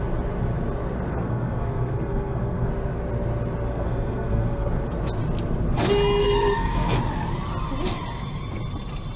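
A car driving on a road, with steady engine and tyre noise heard from inside the cabin. About five and a half seconds in, a short loud tone sounds for under a second.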